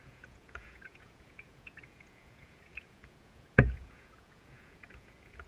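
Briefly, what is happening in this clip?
Canoe being paddled on still water: faint dripping and trickling with small ticks of water.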